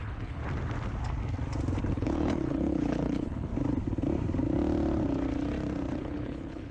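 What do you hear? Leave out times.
Dirt bike engine running on a rough dirt trail, its pitch rising and falling as the throttle opens and closes.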